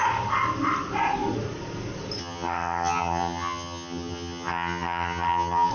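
An animal's faint yelping calls in three short bursts: near the start, about two and a half seconds in and about four and a half seconds in.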